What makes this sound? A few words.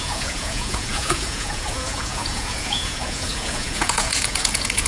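insects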